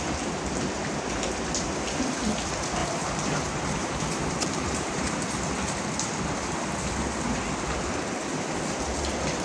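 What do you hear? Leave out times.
Steady rain falling, with scattered sharper drip ticks over the even hiss.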